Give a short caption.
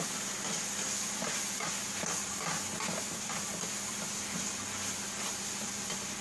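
Metal ladle scraping and clinking against a metal wok while stirring and mashing sautéed tomatoes and onions, over a low steady sizzle.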